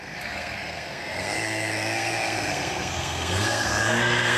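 An engine running steadily, its note rising and getting louder about three and a half seconds in.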